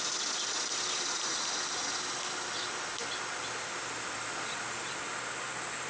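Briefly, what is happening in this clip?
Small screwdriver working tiny screws into a clamshell handlebar grip.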